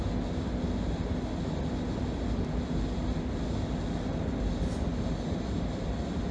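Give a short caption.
Steady mechanical hum and hiss from a running machine, unchanging throughout.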